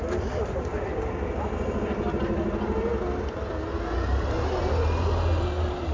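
People chatting over a low steady rumble of street traffic, the rumble swelling for a second or so about four seconds in.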